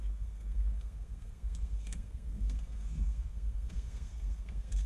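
Loud, uneven low rumble that starts suddenly, with a few faint clicks of small parts and wires being handled on the circuit board.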